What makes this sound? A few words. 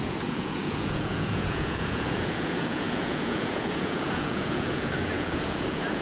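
surf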